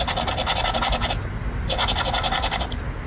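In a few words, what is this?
lottery ticket scratching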